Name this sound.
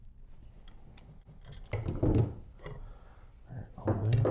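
power driver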